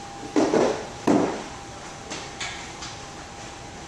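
A steel-framed adjustable weight bench being lifted, moved and set down on the floor: a few knocks and clunks, two quick ones about half a second in, the loudest just after a second, then lighter ones.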